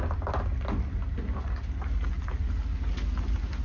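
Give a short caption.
Ford F-250 pickup driving slowly over the camera on gravel, its engine and exhaust a steady low rumble.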